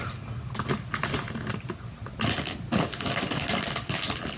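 A plastic chip bag crinkling as it is handled, in several short irregular bursts.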